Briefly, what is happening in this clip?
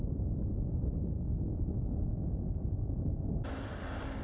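Adventure motorcycle riding on a dirt road, its engine running under wind and road noise.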